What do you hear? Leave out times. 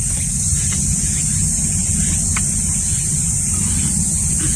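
A steady, high-pitched chorus of summer insects over a low rumble.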